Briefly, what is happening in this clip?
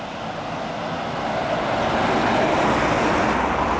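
Road traffic at a junction: single-deck buses and cars driving past.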